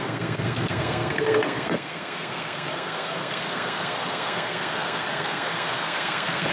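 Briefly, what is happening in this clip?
Aircraft takeoff heard from inside the cockpit: engine noise under the rumble and rattling of the wheels on the runway.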